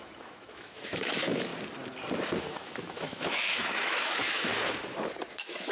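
Cardboard cartons rustling and knocking as they are carried, set down and opened, with a few sharp clicks near the end and some footsteps.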